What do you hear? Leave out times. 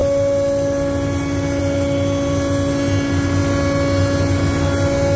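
STM1325C CNC router's spindle cutting tenons on wooden window rails. It gives a steady high whine at an unchanging pitch over a rough, fluctuating rumble of cutting.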